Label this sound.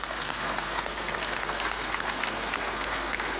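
applause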